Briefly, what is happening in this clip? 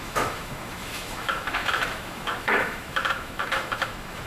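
Scattered light clicks and paper rustles, as of pages being handled and leafed through, irregular and unhurried.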